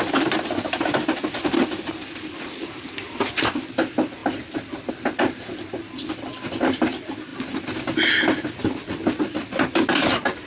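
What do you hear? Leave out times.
Screwdriver working the screws out of an air-conditioner outdoor condenser unit's sheet-metal casing: irregular metal clicks, taps and scrapes.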